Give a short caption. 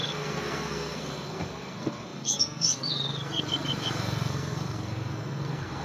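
A caged sunbird singing a busy run of short, high chirps, quick trills and repeated falling notes. Steady street-traffic hum runs underneath.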